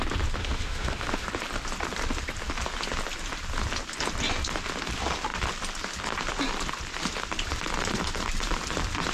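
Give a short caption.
Steady rain falling on rocks and bare ground.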